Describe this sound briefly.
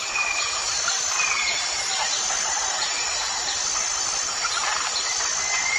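Natural outdoor ambience.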